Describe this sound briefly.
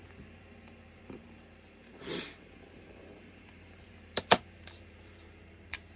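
Small scattered clicks and taps of craft tools and card being handled on a table, over a low steady hum.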